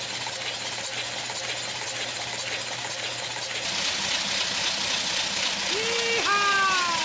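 A big-block Chevrolet 496 stroker engine being turned over on a Simtester rig during its run-in, its open roller-cam valvetrain clattering with rapid fine ticking over a steady hum. It grows louder about halfway. Near the end a short high tone slides downward.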